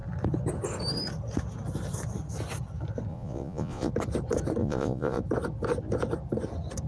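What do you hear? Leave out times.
Handling noise of a camera being strapped into a chest harness close to the microphone: irregular clicks, knocks and rubbing.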